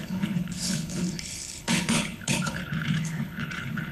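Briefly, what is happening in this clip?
Plastic toy truck pushed across a wooden tabletop: wheels rolling and scraping, with irregular sharp plastic knocks.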